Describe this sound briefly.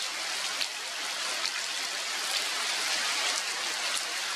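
Steady rain falling on forest foliage: a constant hiss, with single drops now and then standing out.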